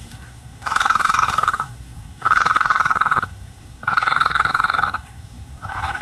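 A frog calling from the flooded rice paddy: four pulsed, rasping calls of about a second each, evenly spaced, the last one weaker.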